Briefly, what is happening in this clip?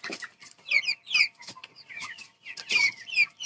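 Flock of Vanaraja chickens clucking in a busy stream of short calls.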